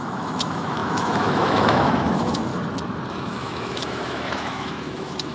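A cast net being worked by hand on gravel, with light scattered clicks from its chain sinkers and the fish being picked out. Underneath is a steady rushing noise that swells about one and a half seconds in and then eases off.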